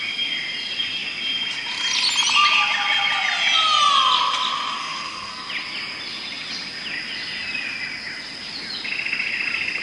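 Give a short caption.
A chorus of wild birds chirping and trilling over a steady high tone.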